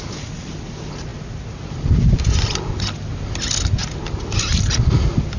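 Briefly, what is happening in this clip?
Short hissing bursts of a hand sprayer spraying oil spill dispersant onto an oil slick on water.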